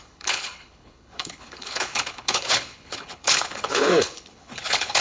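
Hard plastic and small metal parts clicking and rattling as old, brittle pieces are pulled out from behind a car's dashboard. The clicks come in several bursts, busiest about one and a half to four seconds in.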